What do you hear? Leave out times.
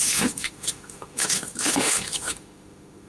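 Comic books in plastic bags rustling and crinkling as they are handled, in two short spells of rustling.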